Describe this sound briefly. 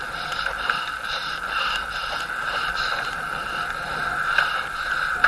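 Riding noise from a bicycle rolling along a paved lane: a steady whir.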